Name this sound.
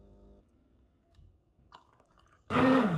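espresso machine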